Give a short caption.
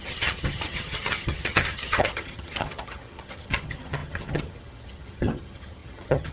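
Scattered footsteps, knocks and clatter of a person moving about and climbing a metal scaffold tower inside an empty steel shipping container, irregular and echoing.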